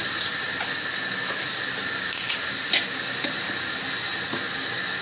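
A few short, light clicks and knocks from hands packing dill and cucumbers into a container, including a quick double click about halfway, over a steady faint hiss.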